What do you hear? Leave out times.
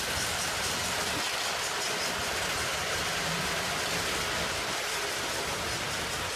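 Lionel toy trains running on three-rail track: a steady rumble and hiss of wheels and motors, with faint rhythmic clicking.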